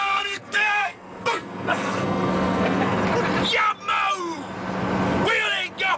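A man shouting a haka chant in short, forceful calls, with a steady low hum of the bus engine underneath.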